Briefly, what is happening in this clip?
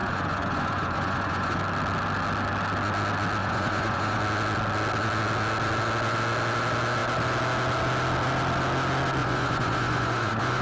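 Motorcycle engine running steadily on the road, heard from the bike itself with steady wind rush over the microphone.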